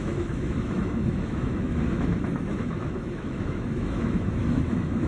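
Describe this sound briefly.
Container freight train rolling across a level crossing.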